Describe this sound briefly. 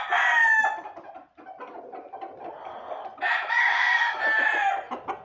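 Young gamecocks (stags) crowing.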